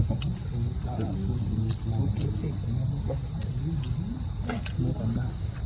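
Insects droning with one steady high-pitched whine, over a low background murmur, with a few faint clicks.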